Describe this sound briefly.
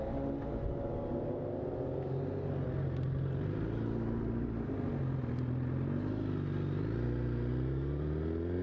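Suzuki Hayabusa inline-four engine heard from the rider's seat while riding: the engine note climbs with throttle and drops back at each gear change, several times over, under a steady rush of wind and road noise.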